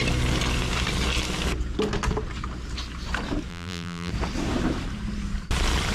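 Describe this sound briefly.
Fritters deep-frying in a skillet of hot oil, a steady sizzle with fine crackles.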